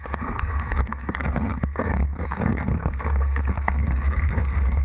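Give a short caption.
Skis running fast over snow, heard from a camera mounted on the ski: a steady rush of wind buffeting the microphone with a low rumble, mixed with the hiss and scrape of the skis on the snow.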